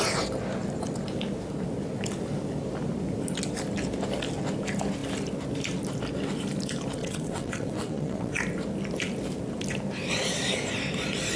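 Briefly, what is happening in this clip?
Close-miked chewing of dal and rice, with wet mouth clicks and smacks scattered throughout.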